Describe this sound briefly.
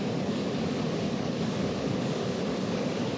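Ocean surf.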